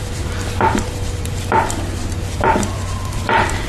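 Knitting needles clicking against each other as stitches are worked, one sharp click about once a second.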